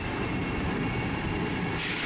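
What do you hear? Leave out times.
Paper wax coating machine running.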